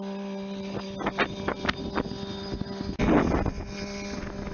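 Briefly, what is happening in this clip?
Compact farm tractor's engine running at a steady pitch, picked up from a distance by a trail camera's microphone, with a few light clicks.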